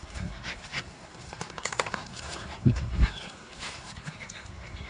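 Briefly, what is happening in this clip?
Miniature Schnauzer puppies sniffing and breathing quickly close to the microphone.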